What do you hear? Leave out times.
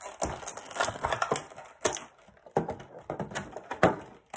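Clear plastic packaging crinkling and crackling in irregular clicks as an action figure's spare heads are worked out of their plastic bags.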